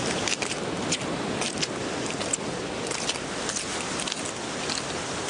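Footsteps crunching irregularly on gritty sandstone rock, over a steady background rush of surf.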